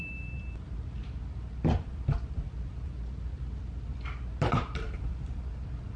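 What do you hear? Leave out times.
A short, high, ringing ding.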